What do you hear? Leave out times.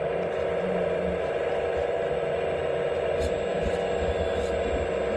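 The hydraulic pump and drive of a radio-controlled scale Liebherr A918 excavator run steadily with a dense mechanical whine while the clamshell grab is worked, with a few faint ticks.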